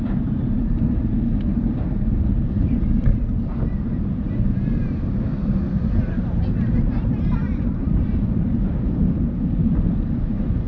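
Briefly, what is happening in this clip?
Steady low rumble of wind on the microphone and tyres on asphalt from a bicycle ride, picked up by a handlebar-mounted camera.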